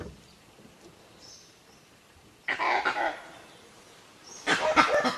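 Animal calls: a short one at the very start, then two loud, harsh calls about two seconds apart, each well under a second long.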